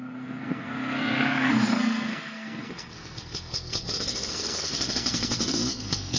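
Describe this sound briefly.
An air-cooled VW Beetle engine running as the car drives, growing louder.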